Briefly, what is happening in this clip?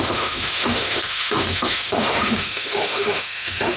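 Ginger, green chili and poppy-seed paste sizzling in hot oil in a frying pan, with a metal spatula scraping and clicking against the pan as it is stirred. The paste is being fried until the raw smell of the ginger goes.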